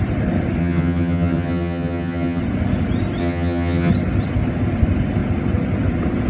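Sydney Trains C set electric double-deck train standing at the platform, running with a steady low hum. A hiss of air starts suddenly about a second in and carries on.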